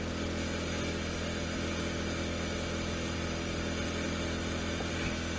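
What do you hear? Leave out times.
Riding lawn tractor's engine running steadily under way, its pitch holding constant with no revving.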